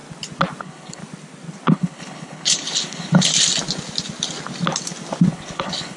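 Footsteps crunching through dry grass and brush: a few sharp cracks of snapping stems and twigs, and a longer rustling swish about three seconds in.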